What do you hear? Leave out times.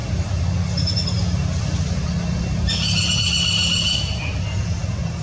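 High-pitched chirping animal calls over a steady low rumble.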